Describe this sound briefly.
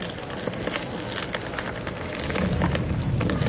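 Dry cement lump crumbling in bare hands.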